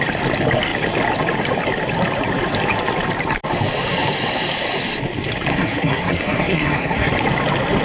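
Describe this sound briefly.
Underwater ambience on a scuba dive: a steady watery rush.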